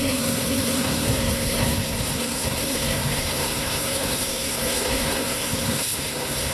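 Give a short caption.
LNER A4 Pacific steam locomotive standing at rest, with a steady loud hiss of steam and a steady hum under it.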